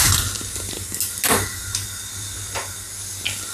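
Hand-held spark gas lighter clicking to light a gas stove burner: a few sharp clicks, the two loudest about a quarter second and about a second in, with fainter ticks after.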